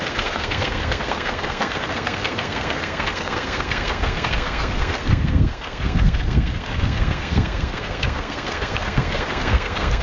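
Footfalls of many runners on a dirt-and-gravel trail, a dense continuous scuffing and crunching as a big pack passes close by. From about halfway through, wind buffets the microphone in low gusts.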